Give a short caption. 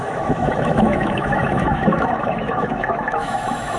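Scuba diver's regulator breathing heard underwater.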